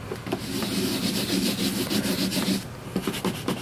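A dry rubbing sound during hand stamping, lasting about two seconds, followed by a few light clicks near the end.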